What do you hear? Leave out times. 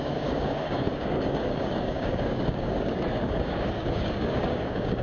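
Off-road vehicle engine running steadily while riding, with wind noise on the microphone.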